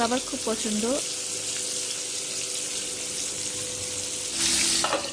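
Slices of spiny gourd (kakrol) frying in oil in a nonstick pan, a steady sizzle. About four and a half seconds in there is a brief louder burst of hiss, as the pan is covered with its glass lid.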